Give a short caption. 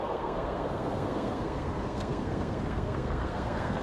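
Ocean surf breaking and washing up a cobble beach, a steady rush with wind on the microphone.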